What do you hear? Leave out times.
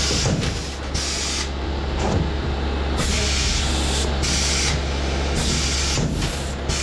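Pneumatic Huck gun setting Huck lockbolts one after another: repeated bursts of air hiss, each with a sharp snap as the pintail breaks off. A steady low hum runs underneath.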